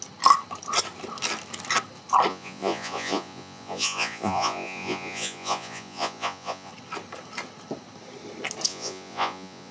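Close-miked chewing of sauced charcoal-grilled chicken: irregular wet smacks and clicks of the mouth working the meat throughout.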